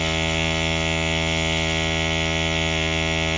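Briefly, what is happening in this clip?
Aerocolor battery airbrush pen's small air pump running with a steady buzzing hum as it blows ink off a felt-tip marker.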